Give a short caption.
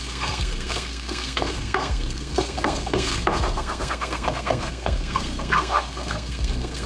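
Marinated beef strips sizzling in a frying pan over medium heat, stirred with a wooden spatula that scrapes and knocks against the pan many times.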